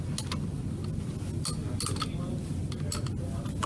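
Light, sharp metallic clicks, about six spread over four seconds, from a wrench and the metal standoffs as the standoffs holding the motor and capacitor are loosened, over a faint low background hum.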